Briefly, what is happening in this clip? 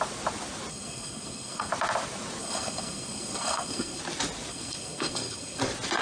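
Button and roller-wheel clicks on a Radiomaster TX16S radio transmitter as it is operated.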